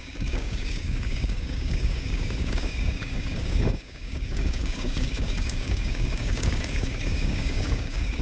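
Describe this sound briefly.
Mountain bike descending a dry dirt trail, heard from a camera on the rider: steady rumble of wind on the microphone mixed with tyres and frame rattling over the dirt.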